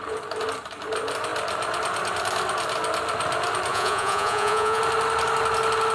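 Singer 766 sewing machine running at speed, sewing a straight stitch through fabric: a steady motor whine over the fast, even clatter of the needle. It starts a moment in, its pitch rises a little about two-thirds through, and it stops suddenly at the end.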